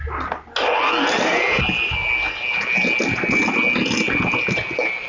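Handheld electric mixer switched on about a second in, its motor whine rising quickly and then holding steady as the beaters cream butter, sugar and eggs. The beaters knock against the stainless steel bowl.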